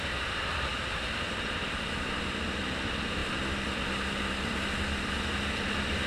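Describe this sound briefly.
Steady engine drone with a rushing noise, as from a moving vehicle.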